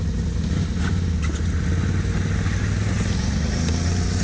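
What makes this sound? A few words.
ATV engine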